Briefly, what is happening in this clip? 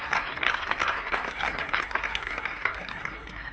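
Audience applauding.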